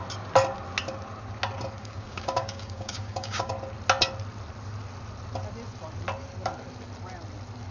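A spoon stirring chili of onions, bell pepper and ground meat in a metal pot on a wood-fired rocket stove. It scrapes and knocks against the pot many times, the strokes growing sparser after about four seconds, over a steady sizzle of the cooking food.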